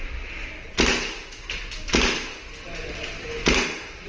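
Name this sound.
airsoft rifle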